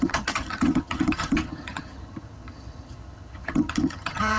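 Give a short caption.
Typing on a computer keyboard.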